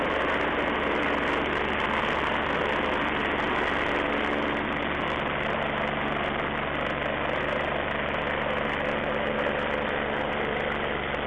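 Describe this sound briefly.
Rescue helicopter lifting off.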